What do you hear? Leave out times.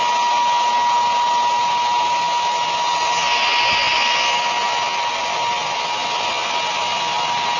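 Handheld electric hair dryer running steadily: a rushing hiss of air with a thin steady motor whine.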